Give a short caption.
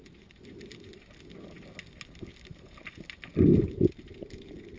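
Underwater sound as a diver pries a scallop shell open with a knife.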